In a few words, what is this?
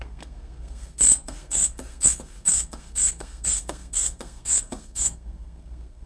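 blood pressure cuff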